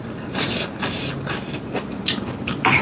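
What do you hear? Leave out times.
Close-up eating sounds: chewing of raw shredded-carrot salad and pepper, with metal forks clicking and scraping on a plate in scattered sharp clicks.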